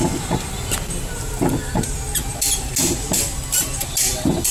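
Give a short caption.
Clutch slave cylinder being bled: a string of short, irregular clicks and squeaks from the wrench working the bleeder screw while the clutch pedal is pumped.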